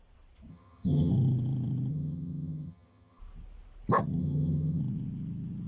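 Small dog growling low in two rumbles of about two seconds each, the second starting with one sharp bark.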